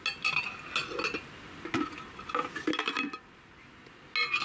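Metal twist-off lids clinking against glass jars as they are set onto the rims, in three short bursts of light ringing clinks.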